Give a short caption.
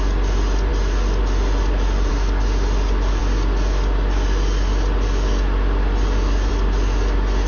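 Preval aerosol spray gun hissing in rapid runs of short bursts, in two spells, as the last coat of tub refinishing coating is sprayed and its edges feathered, over a steady background hum.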